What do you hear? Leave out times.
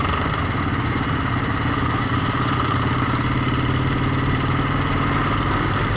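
Motorcycle engine running while riding.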